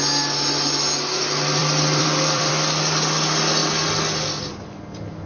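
A high-speed motor with a toothed cutting disc, mounted on a homemade copying attachment, runs with a steady whine while it cuts a spiral flute into a wooden blank turning on a small wood lathe. Near the end it switches off and the sound falls away, the pass along one turn of the spiral finished.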